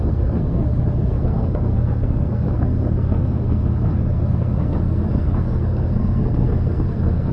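Yamaha Raider 1850's V-twin engine running steadily at an even cruising pace, with no revving or gear changes, heard from the rider's seat.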